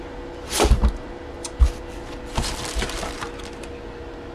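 Cardboard box opened and a jersey in a plastic bag lifted out, giving cardboard and plastic handling noise: a sharp crack just under a second in, a dull thump near two seconds, and lighter crinkles and clicks.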